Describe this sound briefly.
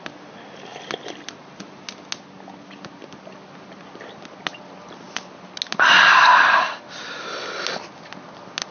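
Drinking hot chaga tea from a metal camp cup: small clicks of the cup being handled.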